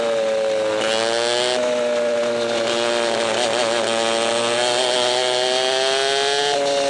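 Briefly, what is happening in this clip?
Onboard sound of a racing kart's two-stroke engine at full race pace, its pitch falling as revs drop into corners and climbing again on the straights, several times over.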